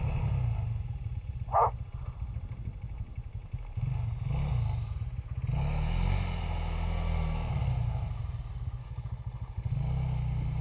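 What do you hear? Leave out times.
Bombardier Rally 200 ATV's small single-cylinder engine revving up and down over and over as it drives through snow.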